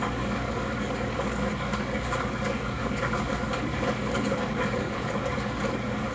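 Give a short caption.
Aquarium air bubbler bubbling steadily as a column of air bubbles breaks at the water surface, with a steady low hum underneath.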